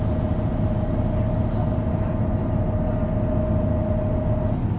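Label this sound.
bus engine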